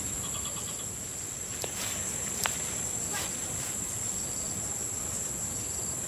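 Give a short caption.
Insect chorus: a steady, high-pitched shrill drone of insects.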